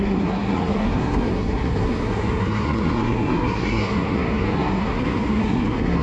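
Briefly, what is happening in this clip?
A 270cc kart engine running hard on a lap, its pitch rising and falling as the throttle comes on and off through the corners.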